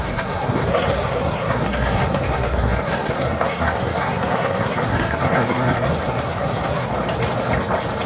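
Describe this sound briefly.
Stew and greens simmering in pans on a gas stove: a faint, steady bubbling hiss.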